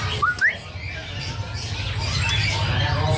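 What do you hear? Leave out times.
Many caged songbirds calling at once: a jumble of short chirps and squawks.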